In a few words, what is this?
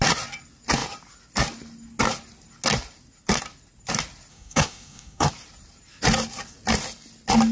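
chopping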